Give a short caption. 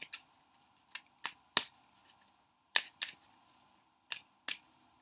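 A deck of Tarot de Marseille cards being shuffled by hand.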